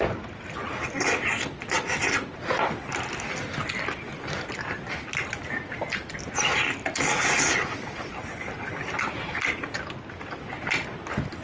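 Close-up eating sounds: a man biting and chewing a chicken leg piece in spinach gravy with rice, with wet mouth smacks and scattered sharp clicks.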